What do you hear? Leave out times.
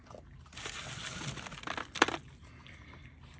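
Raccoons, a mother and her small kits, chewing and crunching peanuts and cookies.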